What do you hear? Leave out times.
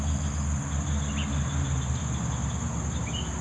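Insects droning steadily at a high pitch.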